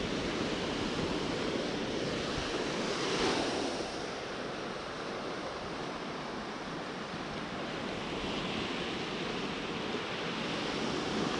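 Ocean surf washing up a sandy beach, with wind on the microphone. A wave breaks loudest about three and a half seconds in, the wash then eases, and it builds again near the end.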